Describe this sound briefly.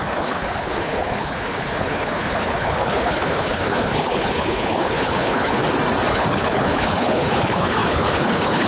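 A rocky mountain stream rushing over boulders in small cascades, a steady wash of water that grows gradually louder.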